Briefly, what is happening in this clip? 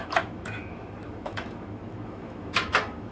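Plastic clicks and rattles of SATA power and data cable connectors being unplugged and handled inside a desktop PC case.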